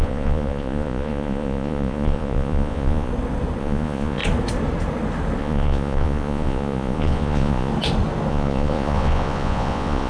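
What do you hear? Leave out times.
Steady low rumble of wind and road noise while riding a bicycle through city streets.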